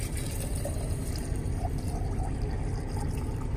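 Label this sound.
pouring water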